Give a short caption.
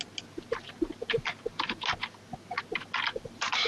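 Typing on a computer keyboard.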